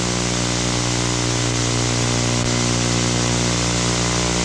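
Steady electrical mains hum with a buzz of overtones over constant videotape hiss, with one faint click about two and a half seconds in.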